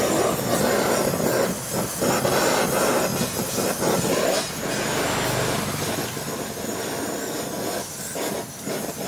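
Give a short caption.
Handheld butane canister torch burning with a steady rushing hiss as its flame is held against charcoal to light it, breaking off abruptly a few times. In a middle stretch, many sharp crackles sound over the hiss.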